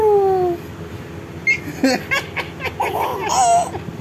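A baby laughing in a run of short, quick bursts, after a long falling voice sound at the start.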